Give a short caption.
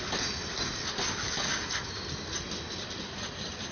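DF5D diesel-electric locomotive pulling away with its engine running loud.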